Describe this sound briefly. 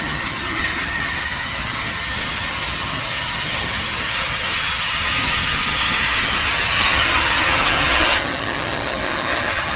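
Garden-scale model train running on its outdoor track over a steady hiss and low hum.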